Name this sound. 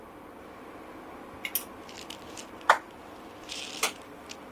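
hiss and pan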